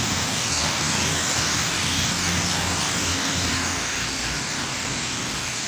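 Steady rain hissing down onto a wet street. A low hum underneath drops away about two-thirds of the way through.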